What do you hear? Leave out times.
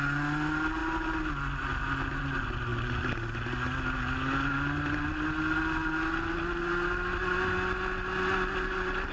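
Rotax Max Junior 125cc single-cylinder two-stroke kart engine at racing speed, heard onboard.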